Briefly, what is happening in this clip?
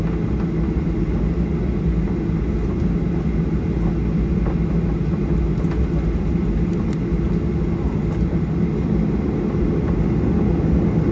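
Boeing 737-800's CFM56-7B engines and airflow heard inside the passenger cabin as a steady low rumble.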